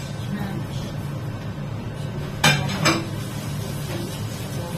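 Two sharp clinks of hard utensils about half a second apart, each with a brief ring, over a steady low hum.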